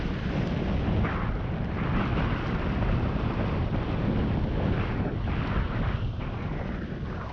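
Wind buffeting the microphone: a loud, steady rushing noise with no distinct events.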